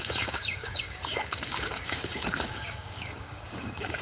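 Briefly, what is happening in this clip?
Splashing and sloshing in a shallow pool of muddy water as catfish are grabbed by hand and thrash.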